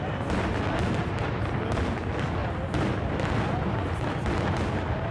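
Fireworks display, shells bursting in a rapid, continuous barrage of booms and bangs over a low rumble, with voices in the crowd underneath.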